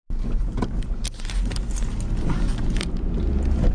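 Car driving along a road, heard from inside the cabin: a steady low rumble of engine and tyres with several short clicks and rattles.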